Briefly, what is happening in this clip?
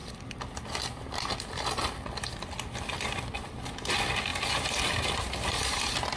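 Newspaper packing paper crinkling and crumpling in someone's hands as it is pulled off and balled up, with some tearing.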